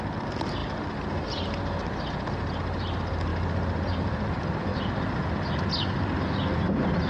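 Outdoor background noise: a steady low hum and haze with scattered faint, short high chirps, a sharp click about half a second in and a thump near the end.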